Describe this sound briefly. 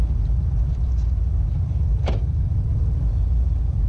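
OBS pickup truck's engine and exhaust heard from inside the cab while driving, a loud, steady low rumble.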